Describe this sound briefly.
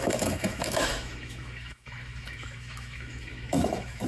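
Water sloshing and gurgling in a glass jar of freshly mixed baking soda and water.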